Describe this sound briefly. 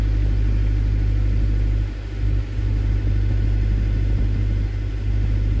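Water taxi's motor running, a steady low rumble that wavers in loudness as the boat moves along the river.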